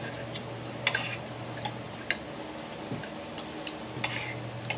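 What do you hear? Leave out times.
Metal spoon and fork clinking and scraping against a plate.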